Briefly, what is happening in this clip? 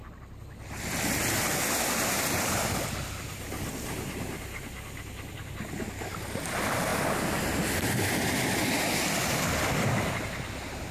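Small sea waves breaking and washing up the beach.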